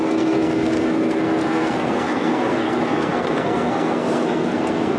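Airbus A320-200 cabin noise at a window seat in flight: a steady rush of air and jet engine drone, with a steady hum that steps lower in pitch about two seconds in.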